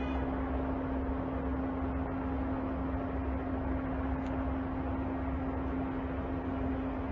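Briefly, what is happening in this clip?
Steady low rumble of ship diesel engines running at a pier.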